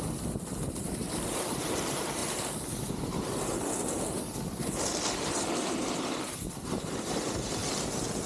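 Wind rumbling on the camera's microphone during a fast snowboard run, with the hiss of the board sliding over packed snow swelling and easing.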